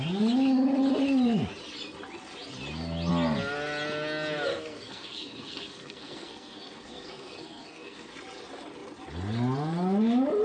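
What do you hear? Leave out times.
Cattle mooing several times.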